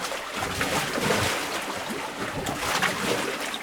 Nallikarin majakka, Oulu, Finland - Waves hitting the breakwater
Waves hitting the breakwater and going through a hole under the rocks at Nallikari beach. Recorded with Zoom H5 with default X/Y capsule. Wind rumble removed in post.
7 May 2020, ~22:00